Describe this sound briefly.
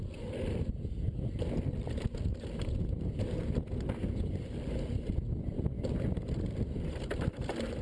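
Mountain bike riding fast down a dirt trail.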